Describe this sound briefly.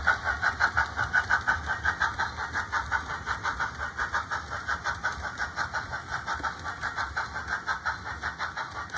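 Model steam locomotive sound: rapid, even exhaust chuffs from a DCC sound decoder in a Hornby OO-gauge steam engine, played through its small onboard speaker.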